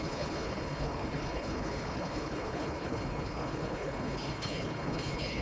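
Panama Canal electric towing locomotive (mule) on its lock-wall track, a steady rumble. Two short clusters of high-pitched ringing tones come about four and a half seconds in and again a second later.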